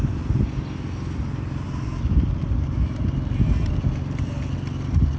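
Small 800 W electric quad bike driving across tarmac: a low, uneven rumble, with a louder bump about four and a half seconds in.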